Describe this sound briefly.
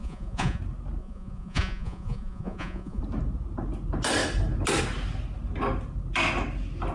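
Sharp clicks and knocks, about a dozen spread unevenly through, from a click-type torque wrench set at 280 newton metres being pulled on a bolt that an impact wrench has already tightened. The wrench clicks over without turning the bolt, the sign that the bolt already holds 280 newton metres.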